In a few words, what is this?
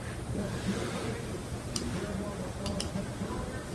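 computer click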